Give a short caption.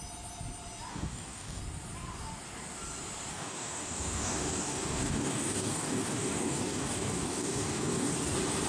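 JR Central 383 series electric multiple unit running through the station without stopping.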